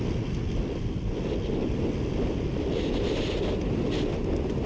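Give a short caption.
Steady, heavy wind rumble on the microphone of a bike-mounted camera, from the rush of air during a fast road-bike descent.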